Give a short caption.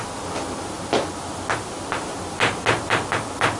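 Chalk writing on a chalkboard: a string of short, irregular taps and clicks as the chalk strikes and strokes the board.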